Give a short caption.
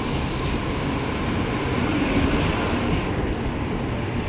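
N700a-series Shinkansen train pulling out of the platform and gathering speed.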